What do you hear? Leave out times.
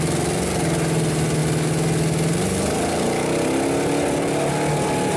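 Lifted pickup truck's engine revving hard under load as its mud tyres spin through a deep mud hole, throwing mud. The revs hold high.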